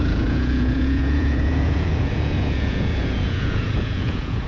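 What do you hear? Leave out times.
Honda CBR250R's single-cylinder engine running under way, its pitch rising and falling as the rider works the throttle, over a steady rush of riding noise.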